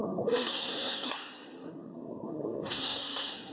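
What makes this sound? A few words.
shaker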